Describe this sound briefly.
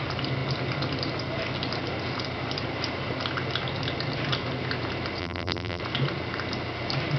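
Young puppies lapping and smacking wet puppy mush from a bowl: faint, quick, irregular wet clicks and licks.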